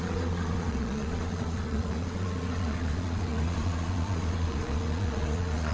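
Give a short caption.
Old Hitachi excavator's diesel engine and hydraulics running steadily from inside the cab while the boom is worked.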